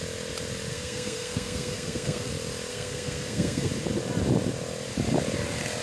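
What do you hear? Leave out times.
Small boat engine running steadily at a constant speed, driving a water pump.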